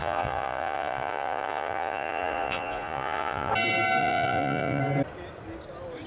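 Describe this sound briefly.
Basketball game sound in an arena hall: a ball bouncing on the hardwood court amid general crowd noise.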